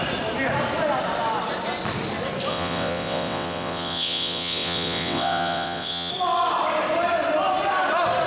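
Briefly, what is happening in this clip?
A basketball being dribbled on an indoor court, bouncing repeatedly, under the shouting and calling of players and spectators in the gym.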